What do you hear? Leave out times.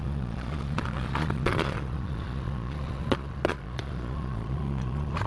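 Boat outboard motor running at a steady drone while the boat is under way.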